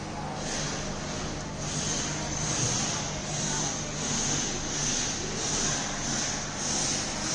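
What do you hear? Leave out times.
Ammonia refrigeration plant running, with a Gram compressor feeding a frosted plate freezer: a steady machine hum under a hiss.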